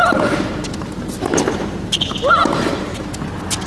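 Tennis ball struck by rackets in a rally, four sharp hits about a second and a quarter apart, with a short grunt from the same player on the first and third shots.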